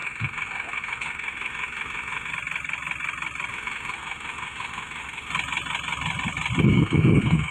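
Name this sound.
crane engine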